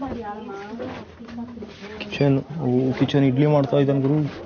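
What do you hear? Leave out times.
A man's voice, low-pitched.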